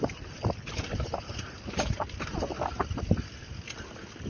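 Mountain bike rolling down a dirt singletrack: steady tyre rumble on the dirt, with scattered clicks and rattles from the bike over the bumps.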